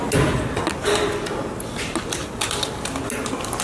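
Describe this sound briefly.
Irregular light clicks and taps of a steel roller chain and its clamp carriers being handled by hand.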